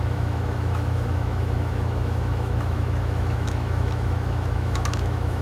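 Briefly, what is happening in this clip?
A steady low hum.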